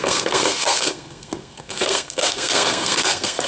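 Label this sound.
printing press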